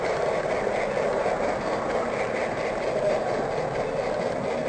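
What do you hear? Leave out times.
Model train running along the layout's track, heard from a camera riding on the train: a steady running noise of wheels on rail and the drive motor.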